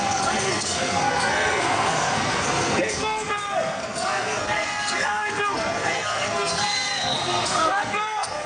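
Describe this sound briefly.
Youth basketball game in a large gym: many spectators' and players' voices and shouts echo through the hall while the ball is dribbled on the hardwood court.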